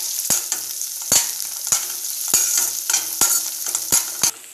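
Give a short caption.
Sliced shallots, curry leaves and dried red chillies sizzling in hot oil in a stainless-steel kadai.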